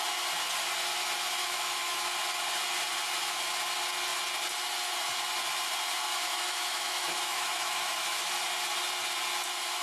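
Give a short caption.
Metal lathe running: a steady whirring hiss with a constant hum, and a lower hum that comes and goes several times.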